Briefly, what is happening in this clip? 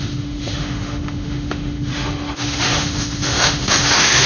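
Plastic cling wrap crinkling and rustling as it is pulled and unwound from around the stomach.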